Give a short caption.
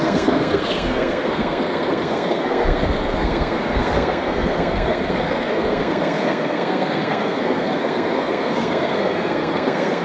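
Shallow creek water running steadily over rocks in a riffle.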